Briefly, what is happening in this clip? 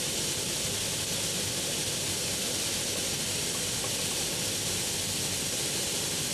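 Steady hissing workshop noise around a pneumatic uPVC profile machine.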